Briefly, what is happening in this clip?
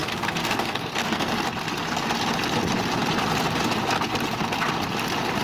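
Fishing boat's engine running steadily, mixed with a dense rush of water and spray along the hull.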